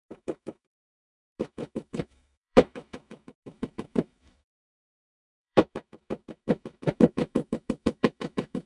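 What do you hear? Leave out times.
Small hammer tapping along the edge of a leather wallet to close up freshly punched stitching holes before stitching. The taps come in three runs with short pauses between.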